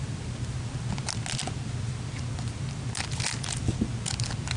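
Hockey trading cards being handled and shuffled through a stack: a few sharp card clicks and snaps, two short clusters of them with single ones near the end, over a low steady hum.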